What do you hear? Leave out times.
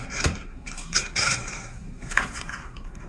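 Dry pretzels being picked off a plate and set down on parchment paper: scattered light clicks and short paper rustles at an irregular pace.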